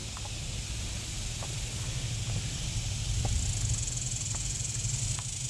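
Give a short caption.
A chorus of cicadas buzzing in the trees.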